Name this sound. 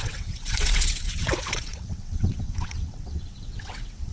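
fish splashing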